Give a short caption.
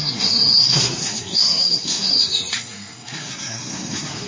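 Wheels of loaded BLC container flat wagons rolling past on the rails.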